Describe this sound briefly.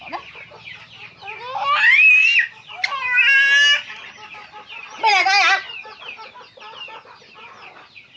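Chickens clucking, with four louder calls spread over the stretch.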